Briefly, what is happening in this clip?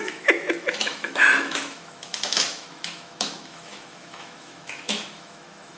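A cat's claws and fur scratching and rubbing against a sisal-rope scratching post, in irregular scratchy rustles and scrapes.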